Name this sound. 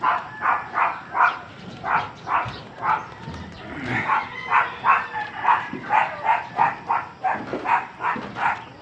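dog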